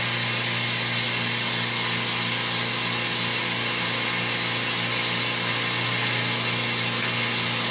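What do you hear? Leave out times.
Airbrush spraying paint onto a foam popper head: a steady, unbroken hiss of air over a low motor hum from the airbrush compressor.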